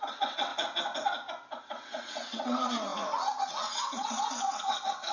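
Men laughing hard and uncontrollably in quick repeated bursts, with a strained, gliding voice about halfway through.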